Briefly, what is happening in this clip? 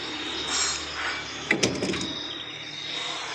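Crickets chirping steadily in the background.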